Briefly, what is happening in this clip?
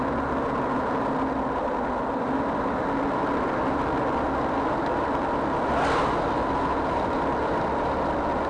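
Car cruising at steady highway speed, heard from inside the cabin: a steady engine drone over tyre and road noise.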